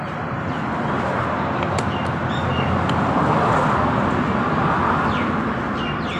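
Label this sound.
bird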